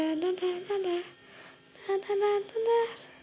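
A voice humming a little tune in two short phrases of held, steady notes, with a pause between them.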